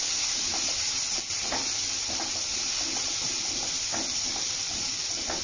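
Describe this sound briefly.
Chopped onion, green chillies and cumin sizzling in hot oil in a kadhai as they are sautéed, with a steady hiss. A spatula stirs them, scraping and tapping against the pan in short irregular clicks.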